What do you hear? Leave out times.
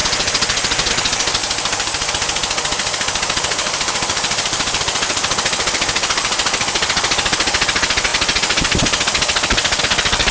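Student-built model steam engine running fast on compressed air, its exhaust port blowing rapid puffs of air in a steady, fast clatter.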